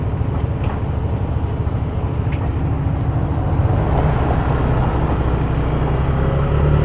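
Motor scooter's engine running steadily while riding along a road, with road and wind noise; it grows a little louder about halfway through.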